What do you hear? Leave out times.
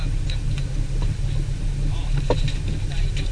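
Steady low rumble of wind buffeting the camera microphone on an open boat at sea, with faint voices and small clicks of fishing tackle over it.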